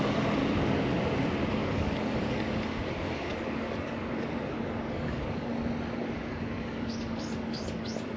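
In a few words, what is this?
vehicle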